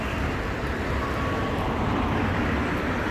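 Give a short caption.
City road traffic passing: a steady wash of tyre and engine noise.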